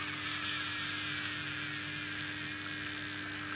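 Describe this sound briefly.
Leather soaking in a plate of water, giving off a steady faint fizzing hiss with tiny crackles as it soaks the water up. A steady electrical hum runs underneath.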